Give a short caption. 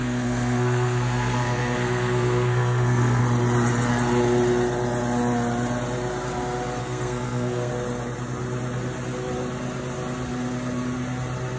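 John Deere EZtrak zero-turn riding mower's engine running steadily under mowing load, getting louder and fainter as the mower moves nearer and farther away.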